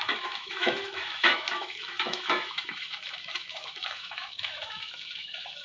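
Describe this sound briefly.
Moong dal with spinach simmering in an open pan, thick bubbles popping and plopping irregularly.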